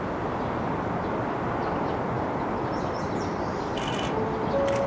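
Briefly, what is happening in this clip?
Shinkansen 500 series train running along the viaduct: a steady rushing noise.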